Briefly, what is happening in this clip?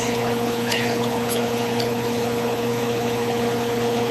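Steady electrical hum, a low tone with several evenly spaced overtones.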